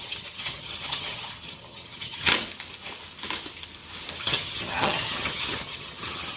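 Plastic bubble wrap crinkling and rustling as it is cut open with a utility knife and pulled apart, with sharp crackles, the loudest about two and a half seconds in. A short low vocal sound about four and a half seconds in.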